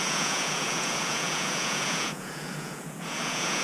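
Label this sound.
blow tube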